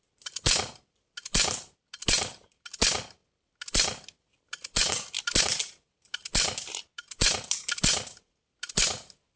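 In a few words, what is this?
BB pistol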